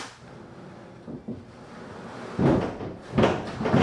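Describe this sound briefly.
Metal bed slide frame being pushed into a pickup truck bed: several bunches of clunks and scraping knocks.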